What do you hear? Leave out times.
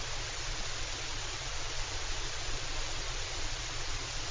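Loud, steady static-like hiss with a low hum underneath, unchanging throughout.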